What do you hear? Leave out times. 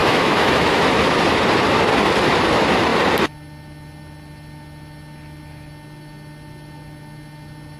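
Whitewater rapids rushing, a steady wash of river noise.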